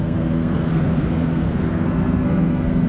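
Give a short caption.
Paramotor engine and propeller running steadily in flight, with wind rushing over the microphone.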